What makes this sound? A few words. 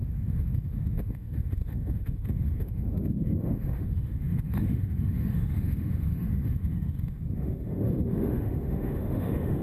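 wind noise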